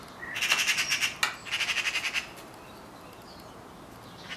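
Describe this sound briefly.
Eurasian magpie chattering.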